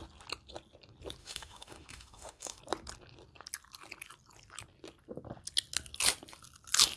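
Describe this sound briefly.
Close-miked chewing and crunching of a spicy shrimp salad, crisp shrimp and raw vegetables bitten and chewed with wet mouth sounds.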